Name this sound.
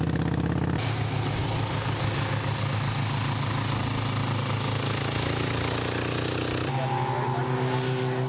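motorcycle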